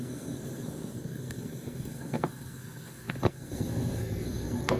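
A steady low roar with a hum, with a few light sharp clicks of a metal ladle against a crêpe pan as batter is poured onto it.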